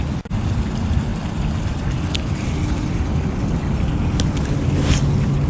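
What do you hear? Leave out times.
Steady wind rumble on a body-worn microphone.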